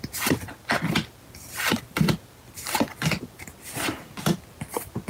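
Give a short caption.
Pokémon trading cards slid one behind another in the hands while being looked through.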